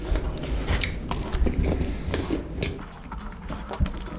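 Close-miked chewing of a mouthful of cheese pizza: many small wet clicks and smacks, thinning out after about three seconds.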